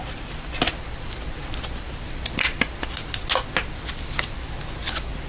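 Baseball trading cards being flipped through by hand, card sliding and snapping against card: a run of soft scattered clicks, with two sharper snaps about two and a half and three and a half seconds in.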